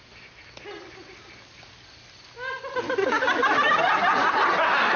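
A quiet stretch, then sitcom studio audience laughter breaks out about three seconds in and keeps going loudly.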